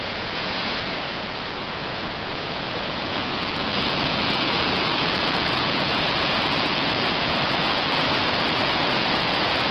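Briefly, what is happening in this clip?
Waterfall.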